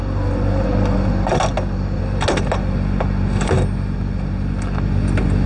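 Kenworth W900 semi truck's diesel engine idling steadily, with a few short knocks and clatters as a side storage compartment is opened and the gear inside is handled.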